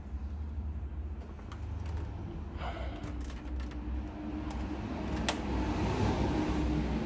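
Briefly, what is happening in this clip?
Plastic rear cover and retaining clips of an HP Pavilion 23 all-in-one computer clicking, knocking and creaking as they are pried apart by hand and with a pry tool, over a low rumble of handling.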